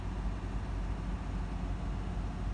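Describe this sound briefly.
Semi-truck cab interior at highway speed: a steady low engine drone under road and wind noise.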